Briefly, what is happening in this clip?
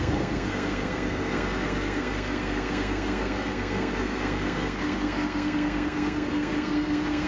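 Copper wire granulator machine running steadily: a loud, constant machine din with a strong hum and a thin high whine over it.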